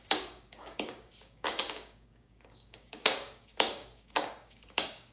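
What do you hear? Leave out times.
African grey parrot hammering a small wooden block against a hardwood floor with its beak, a series of sharp wooden knocks.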